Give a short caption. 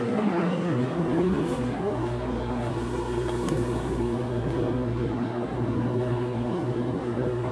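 Vintage Lakewood S-223 box fan with its Westinghouse motor running on high: a steady rush of air over a quite noticeable motor hum, which the owner counts as a humming issue and is unsure about.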